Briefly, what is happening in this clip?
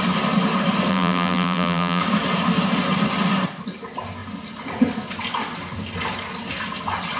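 Water running and splashing into a metal pot as raw meat is washed by hand, a loud steady rush.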